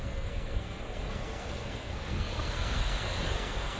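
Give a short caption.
Town-street traffic: cars passing slowly close by, over a steady low rumble.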